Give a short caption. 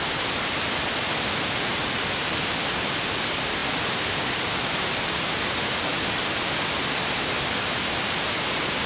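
Steady hiss throughout.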